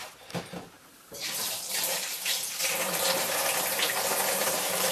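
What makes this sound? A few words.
water tap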